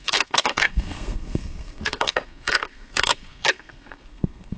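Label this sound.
deer antlers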